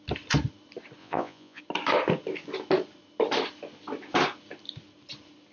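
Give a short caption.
A deck of Rumi oracle cards being handled and shuffled by hand: a dozen or so irregular crisp snaps and rustles.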